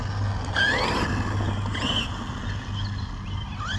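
Electric RC truck's brushless motor whining as the truck speeds across grass. The pitch rises sharply on each burst of throttle, about a second in and again near the end.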